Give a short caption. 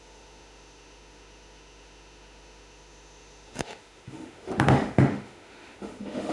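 Handling noise from a boxed phone being moved about on a wooden table.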